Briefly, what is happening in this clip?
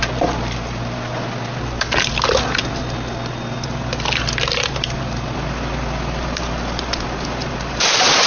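Kitchen liquid sounds: thick sauce and marinade being ladled and poured into steel pans, with clinks of utensils on metal.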